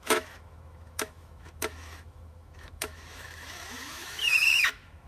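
Cordless drill driving a long screw into a hard ash board, straining against the dense wood, with several sharp clicks and a brief loud high-pitched squeal about four seconds in.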